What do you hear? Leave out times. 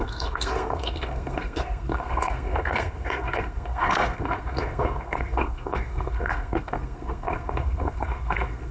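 A person biting and chewing a sauced chicken wing drumstick close to the microphone, with irregular mouth clicks and smacks.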